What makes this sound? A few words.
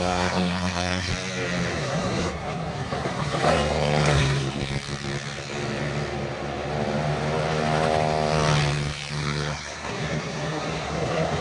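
engine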